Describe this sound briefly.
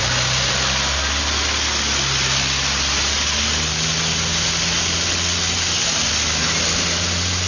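Long-tail boat's engine running at speed, with water rushing and spraying along the hull. The engine's pitch steps up and down a few times.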